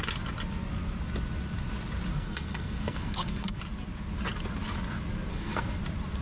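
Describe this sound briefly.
Boeing 787-10 economy cabin at the gate: a steady low rumble of the aircraft's cabin systems, with scattered clicks and knocks.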